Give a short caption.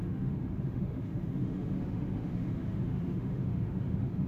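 Steady engine and road noise inside a small car's cabin as it drives along a city street, with a few passing vehicles swelling briefly and fading.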